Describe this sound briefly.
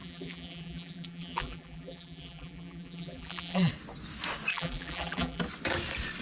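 Scattered knocks, clicks and rattles of a small bass being unhooked and handled on a bass boat's deck, over a faint steady low hum.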